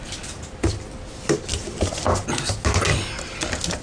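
Hard clear plastic storage box and its lid clicking and knocking as they are handled and set down on a table: about six sharp clacks, the loudest a little past two seconds in.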